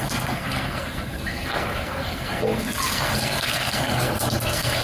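Old petrol pouring from a Honda XL250 motorcycle fuel tank into a plastic funnel, with much of it splashing onto the concrete floor. A brief sharp sound near the end.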